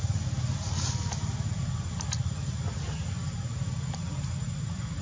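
Outdoor ambience: a steady low rumble under one thin, steady high-pitched whine, with a few faint clicks.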